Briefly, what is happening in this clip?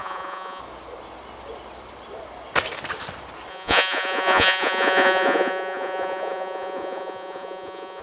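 Crow cawing.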